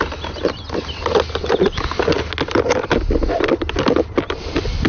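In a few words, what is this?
fishing tackle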